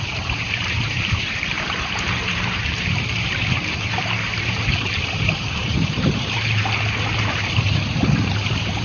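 Pond water trickling steadily, with a low steady hum underneath.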